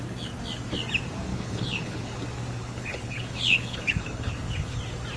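Small birds chirping: many short, quick falling notes, several a second, with one louder call a little after three and a half seconds, over a faint steady low hum.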